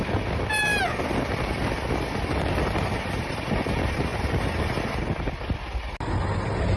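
Rumble and rush of a train passing close by on the adjacent track, with wind buffeting the microphone. About half a second in, a short horn blast from the oncoming train, falling in pitch.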